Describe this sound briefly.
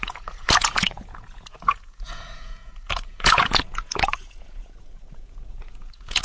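Shallow sea water sloshing and splashing as feet kick in it, with a series of sharp splashes.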